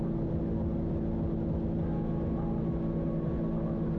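Sea-Doo GTX 170 personal watercraft's three-cylinder Rotax engine running at a steady cruising speed, under an even rushing noise.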